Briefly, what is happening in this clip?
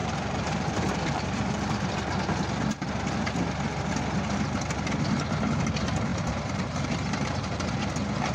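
Small compact tractor's engine running steadily under load as it pulls a rear-mounted implement through the soil.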